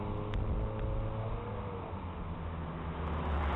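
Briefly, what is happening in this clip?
Highway traffic passing close by: car and truck engines running and accelerating, their pitch rising and falling, with several vehicles rushing loudly past.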